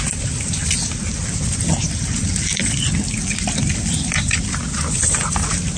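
Cats chewing and crunching fish: irregular short clicks and crunches, a few of them sharper than the rest.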